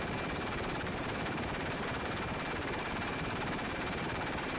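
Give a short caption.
Helicopter in flight: a steady, dense rotor chop with a thin high whistle running through it.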